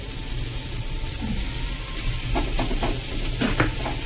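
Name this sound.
frying pan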